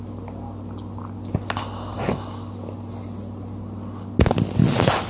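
Handling noise on a phone microphone: a low steady hum with a few faint clicks, then near the end a loud second or so of rubbing, crackling and knocking as the phone is moved and its lens covered.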